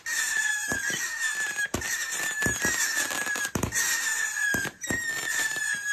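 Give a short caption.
Fireworks going off in three volleys of rapid falling whistles with pops. The last and longest volley adds a lower whistle and sharper cracks.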